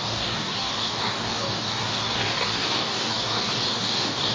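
7¼-inch gauge miniature steam locomotive hauling a passenger train, a steady hiss of steam over the running of the train, growing slightly louder as it approaches.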